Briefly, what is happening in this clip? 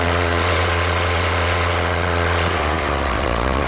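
Paramotor engine and propeller running steadily in flight, heard close up from the pilot's own frame.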